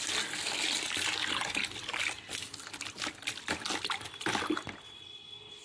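Water from a garden hose spraying onto potted plants and splashing on the leaves and soil. It dies away about five seconds in.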